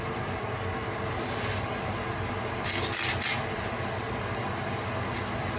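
Dry kitchen sponges being handled in a plastic basin, with a short run of scratchy rustles about halfway through over a faint steady background.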